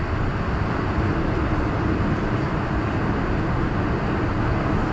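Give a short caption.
MTR M-train heard from inside the car: a steady rumble of wheels on rail and motor running as the train pulls out of a station and enters the tunnel.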